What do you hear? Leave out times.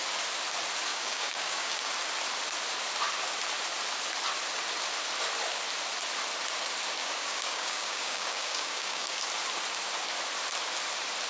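Steady rain ambience: an even hiss of falling rain dotted with the small ticks of individual drops.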